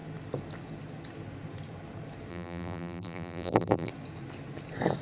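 Toddler chewing food quietly, with a few small mouth clicks and smacks; the sharpest click comes about three and a half seconds in.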